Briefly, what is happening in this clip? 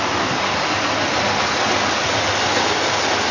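Model trains running round a home layout: a steady rumble and rattle of wheels on the track.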